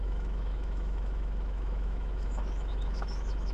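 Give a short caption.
Vehicle engine running steadily while driving along a dirt road, its low drone shifting a few times as the engine load or speed changes. Faint bird chirps sound over it.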